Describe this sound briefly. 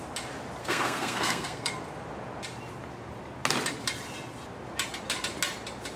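Food-factory kitchen work noise: repeated clattering and knocking of utensils and containers.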